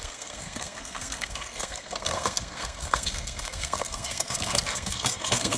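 Irregular clicks and knocks over a low rumble.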